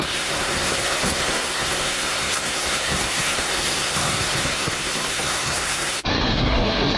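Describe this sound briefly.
River current rushing over rocks, a steady hiss of moving water with a few small clicks and splashes.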